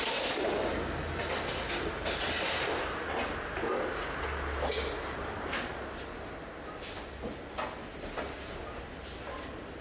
S+U Wittenau - Eingang, Obststand / entry area, fruits stand
18.03.2009 19:15 fruit stand, closing time, pack and clean up